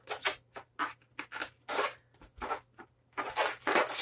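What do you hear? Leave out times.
A 12-inch latex heart balloon being blown up by mouth: repeated breaths of air pushed into it, with short crackles and rustles of the rubber being handled between breaths.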